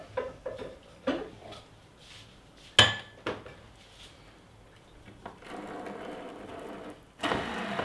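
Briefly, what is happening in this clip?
Kitchen handling sounds: light clicks and knocks of a glass bottle and utensils.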